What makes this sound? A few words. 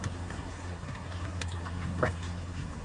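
room ambience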